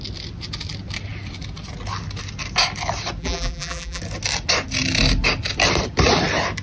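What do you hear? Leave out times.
Small scissors snipping through printed paper in a run of faint, irregular snips, cutting out a figure by hand.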